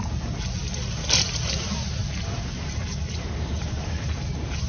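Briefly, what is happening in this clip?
Outdoor ambience: a steady low rumble with a high hiss.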